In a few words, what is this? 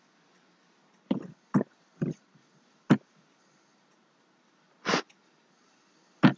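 clicks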